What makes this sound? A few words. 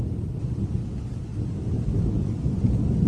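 thunder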